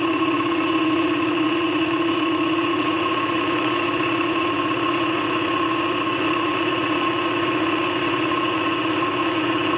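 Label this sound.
air compressor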